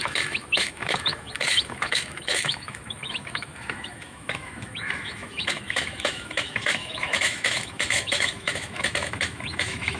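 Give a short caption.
Newborn chicks peeping over frequent sharp pecking taps as a hen and her chicks peck rice grains off a plastic lid and tray.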